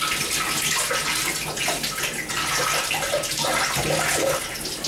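Kitchen tap running steadily into a sink while hands are washed under it.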